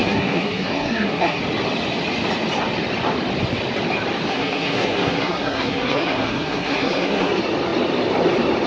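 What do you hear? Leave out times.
Freight train passing close by.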